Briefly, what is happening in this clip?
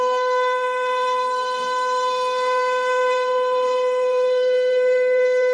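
Federal Signal 508 electromechanical rotating siren sounding its steady alert signal: one loud, unbroken, high tone held at a constant pitch. The volume swells and fades gently as the rotating horn sweeps around.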